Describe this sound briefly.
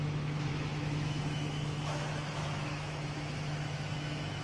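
Rubber extrusion and microwave vulcanization production line running.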